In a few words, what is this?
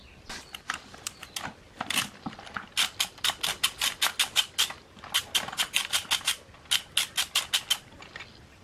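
ratchet wrench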